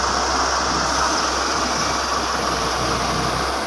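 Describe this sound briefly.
Diesel engines of an excavator and a dump truck running steadily.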